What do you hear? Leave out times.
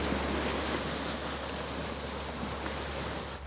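Workboat's engine droning low and steady under the rushing of its bow wave and wash.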